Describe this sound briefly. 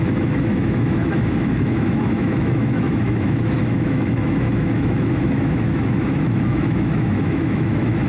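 Cabin noise of a Boeing 737-800 on approach, heard from a window seat beside its CFM56-7B turbofan engine: a loud, even, low rumble of engine and airflow with a faint steady tone above it.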